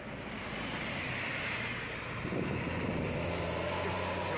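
A large diesel coach bus passing close by with a broad rush of engine and tyre noise, then pulling away up the road. A steady low engine hum comes through in the second half.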